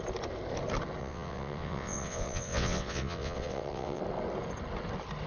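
Fat-tire mountain bike rolling fast over a rooty dirt trail: a steady tyre rumble with frequent knocks and rattles of the bike over roots and bumps, and a brief high squeak about one and a half seconds in.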